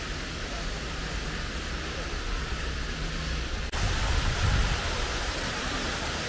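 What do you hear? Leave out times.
Steady rush of falling water, with gusty low rumble of wind on the microphone.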